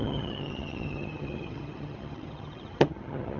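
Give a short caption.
Aerial fireworks shells firing from a valley floor.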